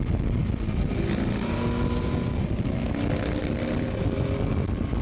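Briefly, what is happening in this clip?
Yamaha MT-09 SP's three-cylinder engine pulling hard on the road, its pitch repeatedly rising under acceleration and falling again, with wind noise underneath.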